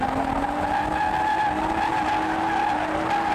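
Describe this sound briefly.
Drift car engines revving, the engine note climbing and falling again and again through a close tandem slide, with tyres squealing. It is heard from inside the chase car's cabin.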